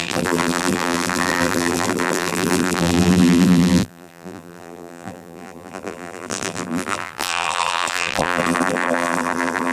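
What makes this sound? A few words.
skateboard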